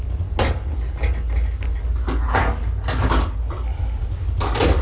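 Scattered knocks and rustles of things being handled and moved about, the loudest a sharp knock near the end, over a steady low hum.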